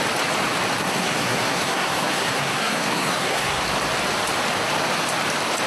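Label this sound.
rain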